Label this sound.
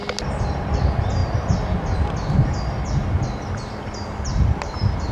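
bird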